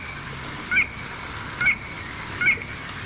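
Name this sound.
bird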